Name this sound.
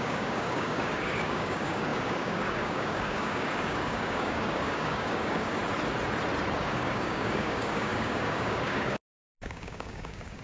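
rain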